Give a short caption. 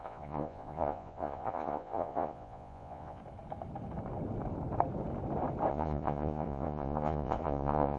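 Mountain bike descending a steep, rough dirt trail: frequent knocks and rattles from the bike jolting over roots and stones.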